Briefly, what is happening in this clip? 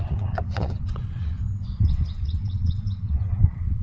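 Hands scraping and pressing loose soil and wood-chip mulch into place around a seedling.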